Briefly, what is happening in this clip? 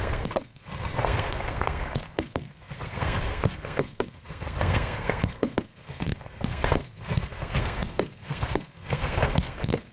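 Fireworks firing and bursting close to the launch batteries.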